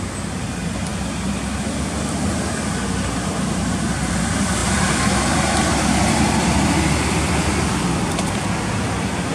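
Road traffic going by: a passing vehicle's engine and tyre noise swells to its loudest about five to six seconds in, then eases off.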